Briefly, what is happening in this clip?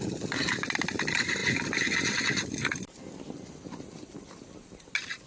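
Chopsticks stirring and tapping in a metal cooking pot over a wood fire, with running water behind. The sound changes abruptly several times, with scattered sharp taps and clicks.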